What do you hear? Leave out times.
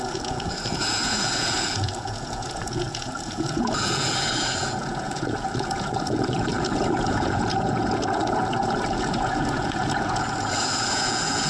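Scuba diver breathing through a regulator underwater.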